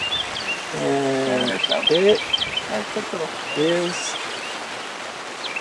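Small birds chirping faintly in a rapid run of short high chirps, mostly in the first half, with a few low drawn-out voice-like calls heard about a second in and again near the middle.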